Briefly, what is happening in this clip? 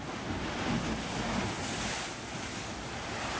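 Sea swells surging and churning into a narrow rock chasm, washing in and draining in repeated swells without a booming clap, because the tide is not right for it. Wind buffets the microphone.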